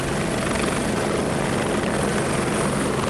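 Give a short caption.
Light single-engine helicopter hovering low, its rotor and turbine making a steady, even noise with a constant low hum.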